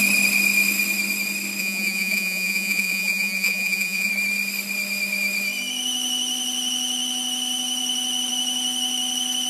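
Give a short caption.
Metal lathe running with a boring bar cutting inside a spinning steel workpiece, a steady motor hum under a high-pitched whine from the cut.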